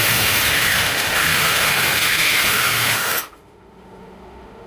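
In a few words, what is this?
reciprocating saw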